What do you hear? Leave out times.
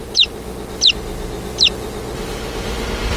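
Newly hatched chick peeping.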